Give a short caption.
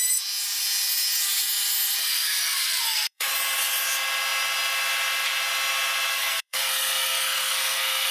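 Electric trim router running and cutting into pine boards, a steady high motor whine with many overtones and the rasp of the bit in the wood.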